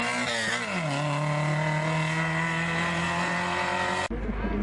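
Rally car engine at high revs passing close by. The revs drop sharply about a second in, then the note holds steady. Near the end the sound cuts off abruptly and a low rumble takes over.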